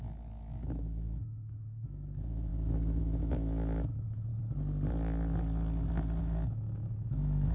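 Aiwa 5.25-inch woofer in a small cardboard box playing loud, distorted bass tones that step to a new pitch every second or so. The cardboard box vibrates and buzzes along with it.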